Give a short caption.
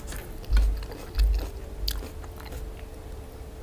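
Close-miked chewing and wet mouth sounds of someone eating okra stew with meat and rice by hand.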